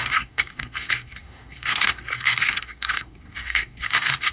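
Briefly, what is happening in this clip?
Small plastic-insulated crimp terminals clicking and rattling against each other and the compartments of a plastic organiser box as fingers sift through them, in irregular bursts with brief lulls.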